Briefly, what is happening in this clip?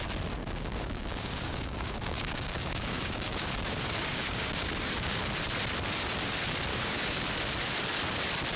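Steady rush of wind over the camera microphone on a BMW R1200GS Adventure motorcycle riding at road speed, with road noise underneath.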